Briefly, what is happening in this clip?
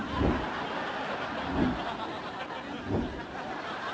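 Studio audience laughter.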